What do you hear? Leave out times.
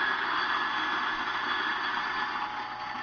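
DF64 Gen 2 flat-burr coffee grinder grinding a single dose of espresso beans, a loud steady grinding with a high whine.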